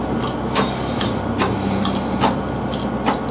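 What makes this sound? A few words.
chewing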